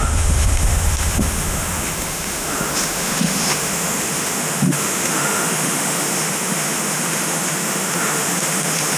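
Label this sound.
footsteps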